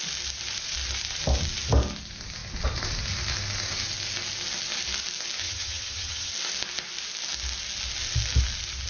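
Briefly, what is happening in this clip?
Sliced onions frying in a pan with a steady sizzle.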